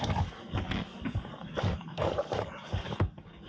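Irregular rubbing and squeaking of heavy rubber, with a few sharp knocks, as the flap is worked out of a large crane tyre.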